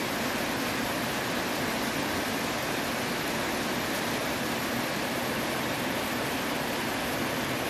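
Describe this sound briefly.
Heavy rain falling on a corrugated zinc roof: a loud, dense, steady hiss of countless drops striking the sheet metal.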